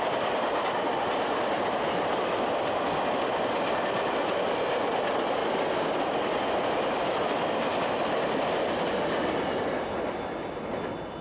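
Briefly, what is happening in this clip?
VIA Rail passenger train's stainless-steel cars passing close by at speed.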